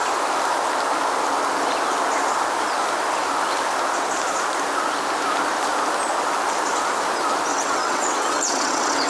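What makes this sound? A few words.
ambience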